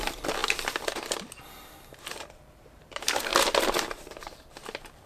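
Plastic bags of resin model-kit parts crinkling and rustling as they are handled, in two bursts: one at the start lasting about a second and a half, and another about three seconds in.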